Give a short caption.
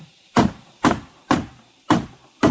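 Axe chopping wood.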